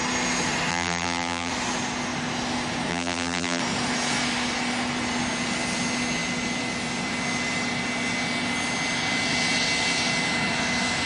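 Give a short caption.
Boeing 737-800 airliner's jet engines on final approach and landing: a steady whine over a low hum.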